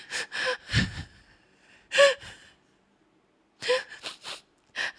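A woman's voice acting out crying: four bouts of breathy sobs and gasping breaths, with short rising whimpers.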